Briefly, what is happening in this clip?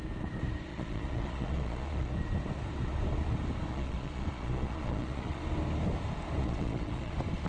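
Piaggio Beverly 300 scooter under way, its single-cylinder four-stroke engine running steadily at cruising speed, with a dense rush of wind and road noise on the microphone.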